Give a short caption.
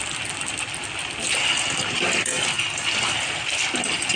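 Dough pieces sizzling and bubbling as they deep-fry in hot refined oil in a karahi: a steady crackling hiss, with a few louder crackles as more pieces are slid into the oil.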